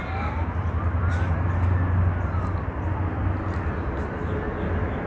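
Emergency-vehicle siren wailing in the distance, its pitch sweeping slowly up and down over about two seconds each way, over a steady low rumble.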